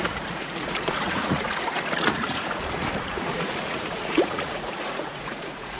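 Water splashing and lapping around a small fishing boat, with wind noise and one short knock about four seconds in.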